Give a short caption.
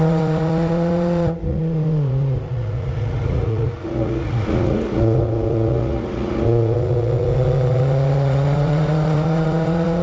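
Mazda MX-5 Miata ND four-cylinder engine heard through its aftermarket axle-back exhaust, recorded close to the tailpipe, driven hard.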